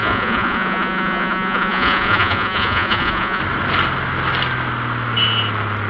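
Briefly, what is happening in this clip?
Air-cooled VW 1600 flat-four engine of a dune buggy running under way, its pitch dropping and rising as the engine speed changes, over a steady rushing noise.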